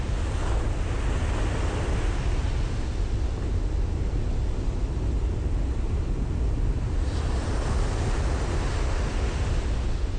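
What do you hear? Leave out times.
Ocean surf breaking and washing up a beach, with wind buffeting the microphone in a steady low rumble.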